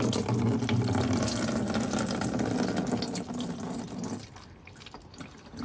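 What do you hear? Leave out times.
Automatic transmission fluid gushing out of the drain hole of a Mini Countryman's automatic gearbox into a funnel as the drain plug comes out.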